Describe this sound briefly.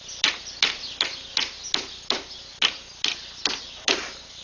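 Steel hammer driving nails through a thin wooden strip into thick wooden blocks.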